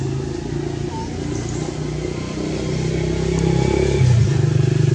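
Motor vehicle engine running steadily, its low hum growing louder over the last couple of seconds.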